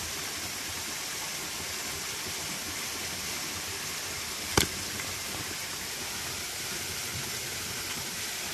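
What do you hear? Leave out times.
Steady rush of a waterfall.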